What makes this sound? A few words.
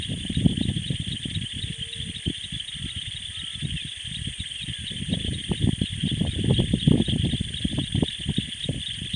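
insects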